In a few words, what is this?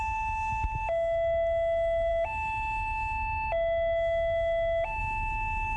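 crossing siren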